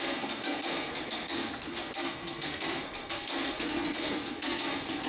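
A cappella vocal group keeping the beat with sharp hand percussion, about four to five crisp claps or snaps a second, over a low hummed bass line pulsing in time.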